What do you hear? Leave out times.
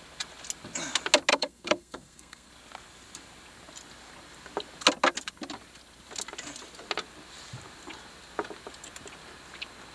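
Irregular bursts of knocks and rattles from a freshly caught fish in a plastic cooler as its hook is worked free with pliers, with quieter stretches in between.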